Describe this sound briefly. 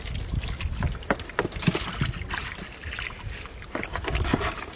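Water from a hose pouring and gurgling into a plastic soda bottle, with irregular clicks and knocks from the thin plastic bottle as it is held and handled.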